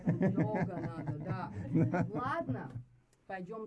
Riezupe sand cave excursion
Excusion in Riezupe quartz sand caves. 11 meters under ground.
Latvija, 12 July 2021